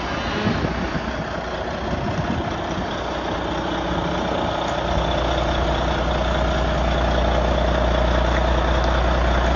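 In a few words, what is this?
truck engine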